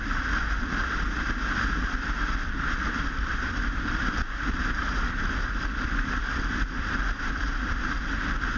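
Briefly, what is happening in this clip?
Steady wind and road noise from riding a bike, with a constant low wind rumble on the microphone.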